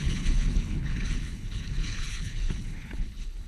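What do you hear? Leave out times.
Wind rumbling on the microphone during a fast downhill run on snow, with bursts of hiss and scraping from edges sliding over packed snow.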